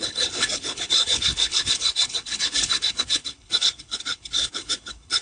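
Hand file scraping quickly back and forth over the friction surface of an Aixam microcar's disc brake pad, many short strokes in a steady rhythm, filing off the glazed layer of the pad.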